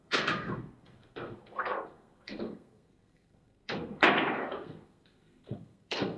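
Foosball table in play: a run of sharp, irregular knocks and slams from the ball, the plastic figures and the rods. The two loudest come about half a second in and about four seconds in.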